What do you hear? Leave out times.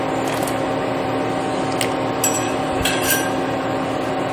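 Spoon stirring masala chai in an aluminium pot, clicking and scraping against the metal a few times, over a steady hiss from the pot simmering on the stove. The stirring is what keeps the milk from boiling over.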